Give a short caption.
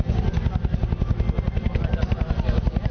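Agusta-Bell AB212 helicopter in flight, its two-bladed main rotor beating with a rapid, even thump that stays steady throughout.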